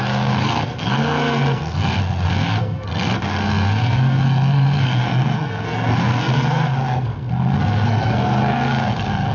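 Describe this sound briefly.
Engines of two modified full-size demolition derby cars revving up and falling back again and again as the cars push against each other, with scattered sharp bangs of metal hitting metal.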